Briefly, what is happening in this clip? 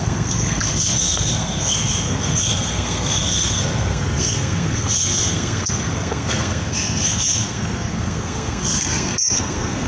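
Newborn macaque squeaking: scattered short, high-pitched squeals and chirps.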